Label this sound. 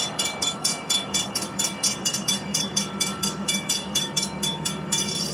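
crossing bell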